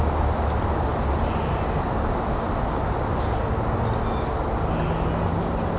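Steady low rumble of outdoor background noise, with a few faint, short high chirps.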